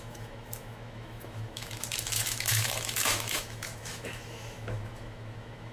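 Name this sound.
card pack wrapper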